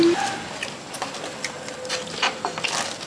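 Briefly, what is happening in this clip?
Chopsticks clicking and scraping against styrofoam takeaway boxes while food is picked up and the boxes are handled: a scatter of short, light taps.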